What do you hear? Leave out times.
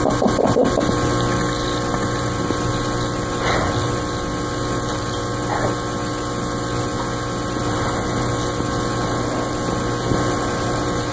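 Steady, faint electrical mains hum.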